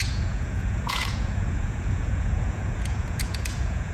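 Small metal hardware (quarter-20 bolts and hinges) being handled by hand: a few short clicks and clinks, the clearest about a second in and two faint ticks a little past three seconds, over a low steady room rumble.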